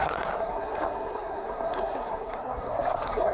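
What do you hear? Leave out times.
River current rushing and gurgling around a wading angler, with splashes and handling noises as a small fish is brought in at the surface.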